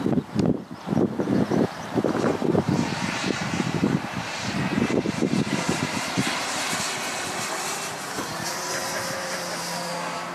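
Engine and propeller of a radio-control aerobatic model airplane in flight, with its pitch shifting near the end as the throttle changes. Irregular low thumps through the first half are the loudest sounds.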